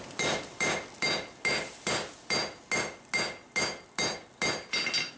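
Hand hammer striking a white-hot layered steel billet on a Peter Wright anvil to set a forge weld: about fourteen even blows, roughly two a second, each with a short metallic ring, stopping just before the end.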